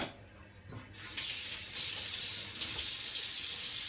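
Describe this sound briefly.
Two sharp knocks.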